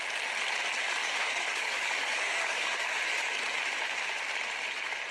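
Large audience applauding steadily, tailing off slightly near the end.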